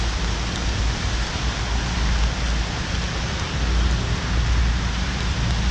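Wind buffeting an action camera's microphone in a low, rising-and-falling rumble, over a steady hiss of wind and rain.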